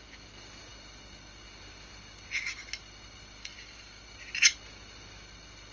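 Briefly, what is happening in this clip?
Metal tweezers clicking and scraping against a petrol lighter's metal insert while working in its cotton wool packing: scattered short, sharp metallic clicks.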